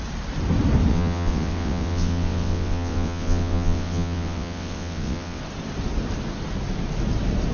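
Rain falling steadily with a low rumble of thunder underneath, fading in from silence at the start.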